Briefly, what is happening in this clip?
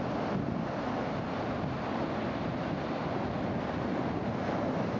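Lake Superior surf: waves breaking in a steady, continuous wash and spilling over a flat rock ledge, with wind buffeting the microphone.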